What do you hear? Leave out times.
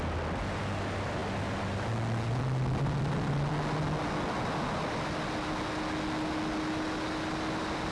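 P-51 Mustang engine and propeller running at high power on takeoff and climb.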